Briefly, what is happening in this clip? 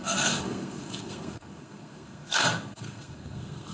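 Chef's knife slicing a stack of spring roll wrappers into thin strips on a wooden cutting board.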